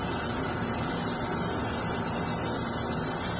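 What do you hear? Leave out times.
Steady hum and rushing air of a paint spray booth's ventilation, with the hiss of an airbrush spraying paint onto a plastic RC truck body.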